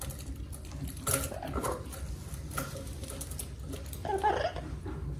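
A yellow-naped Amazon parrot gives two short, wavering calls, one about one and a half seconds in and another near the end. Faint clicks and scrapes come as it shuffles along its perch.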